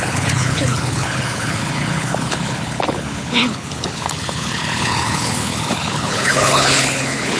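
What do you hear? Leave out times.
Street traffic: motorbike and car engines passing.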